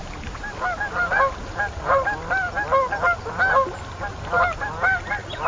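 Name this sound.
goose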